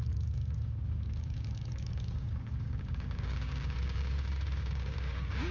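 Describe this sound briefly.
Engines of a Polaris RZR side-by-side and a Banshee-based ATV idling at a sand drag start line.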